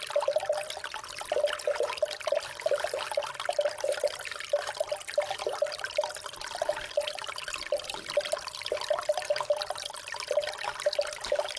Differdange, Luxembourg - Concretion
In the underground mine, water flowing in a concretion makes a strange noise falling in a small hole.